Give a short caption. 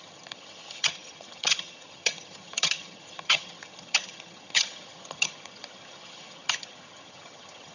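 Small axe chopping at the branches of a fallen tree.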